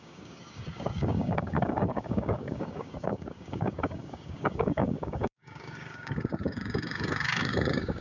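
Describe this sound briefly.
A vehicle ride.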